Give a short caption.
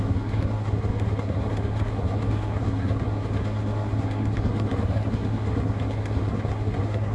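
Caterpillar C13 ACERT diesel engine of an MCI D4500CL coach idling steadily, heard from inside the bus.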